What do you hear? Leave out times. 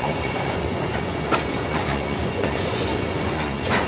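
A freight train on the move.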